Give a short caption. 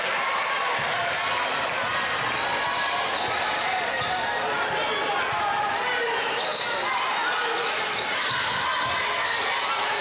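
Basketball dribbled on a hardwood gym floor, heard against the steady chatter and shouting of a crowd in a large indoor arena.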